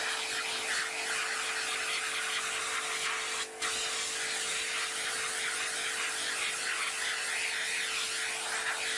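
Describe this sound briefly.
Pressure washer spraying a jet of water onto a screen-printing frame's mesh, rinsing off ink remover and haze-remover gel: a loud steady hiss of spray over a steady pump hum.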